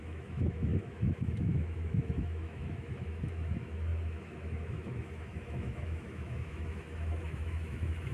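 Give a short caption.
Ropeway cable car cabin travelling along its cable, giving a steady low hum and rumble.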